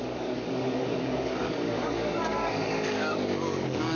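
A car engine idling steadily, with voices talking in the second half.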